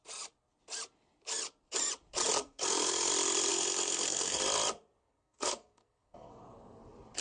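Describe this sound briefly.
Cordless DeWalt drill driving long screws down into wooden timbers.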